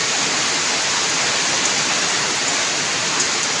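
A steady, even hiss with no pauses or changes.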